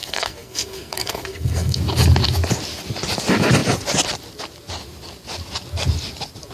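Small pet pig eating macaroni and cheese from a plastic cup: irregular smacking and chewing, with clicks and knocks as its snout pushes the cup around.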